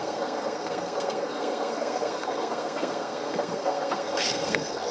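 Lake water lapping and sloshing against a bass boat's hull, a steady wash, with a few light clicks near the end.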